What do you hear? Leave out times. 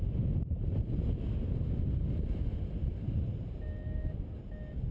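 Airflow rushing over the microphone of a paraglider pilot's camera in flight, a steady low rumble.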